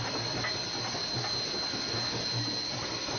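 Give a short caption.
Steel-wheeled passenger coaches rolling past close by, wheels clacking over rail joints.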